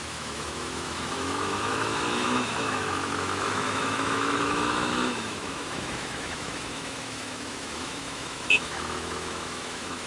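Yamaha XTZ 250 Ténéré's single-cylinder engine accelerating, rising in pitch and getting louder for about five seconds, then falling back and running on steadily.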